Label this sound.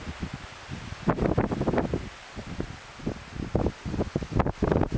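wind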